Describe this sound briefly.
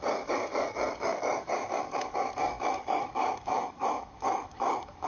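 16mm-scale model narrow-gauge steam locomotive chuffing as it hauls a goods train.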